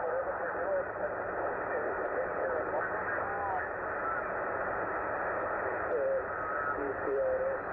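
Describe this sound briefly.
Tecsun PL-990x shortwave receiver in lower sideband mode being tuned by hand across the 40-meter amateur band: steady band hiss through the narrow sideband filter, with off-frequency single-sideband voices warbling in and out, too garbled to make out words.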